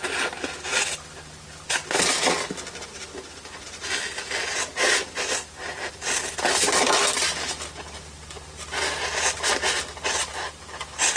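Scissors snipping through a sheet of patterned craft paper in several short bursts of cutting, with the paper rustling as it is handled.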